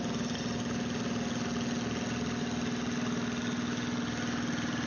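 Wheel Horse garden tractor engine running at a steady speed.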